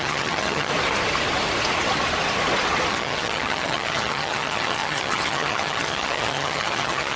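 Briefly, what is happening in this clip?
Steady rain falling on leaves and muddy ground.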